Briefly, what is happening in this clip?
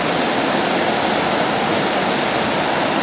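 River water rushing steadily, an even unbroken wash of flowing water.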